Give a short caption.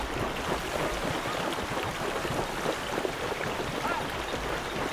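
Fast river water rushing and splashing around pack horses and donkeys wading across it, a steady dense wash.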